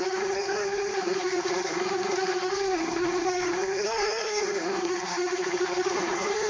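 Quadcopter's electric motors and propellers whining steadily in flight, the pitch rising and falling a little around the middle as the throttle changes.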